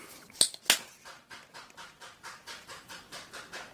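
Two sharp clicks as a plastic tube of facial scrub is opened and handled, then a steady rubbing, about two or three strokes a second, of creamy exfoliating scrub with small grains being worked into the back of a hand.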